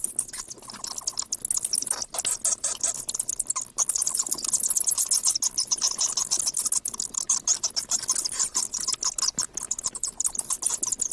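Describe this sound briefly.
Small bat chittering: rapid, high-pitched clicking chirps in irregular bursts with short pauses.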